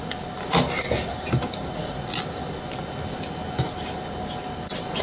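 Bok choy stalks being cut with a kitchen knife and pulled apart on a cutting board: about five faint, sharp clicks and snaps at uneven intervals, the loudest about a second in.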